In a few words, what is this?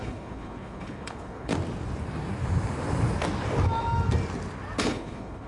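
inline skates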